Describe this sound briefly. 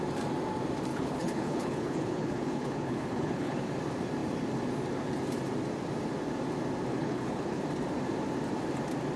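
Steady cabin noise inside an Airbus A320-232 on approach, heard from a window seat over the wing: an even rumble from its IAE V2500 engines and the airflow over the fuselage, with a faint steady whine above it.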